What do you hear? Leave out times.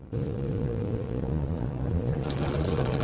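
Automatic tunnel car wash heard from inside the car's cabin: the wash machinery running with a steady hum and low rumble, with water spray and brushes on the windshield.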